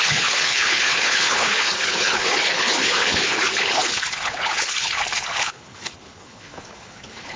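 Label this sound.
pouring water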